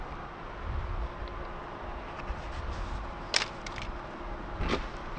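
A low, steady outdoor rumble with three sharp clicks: one at the start, the loudest about three seconds in, and one about four and a half seconds in.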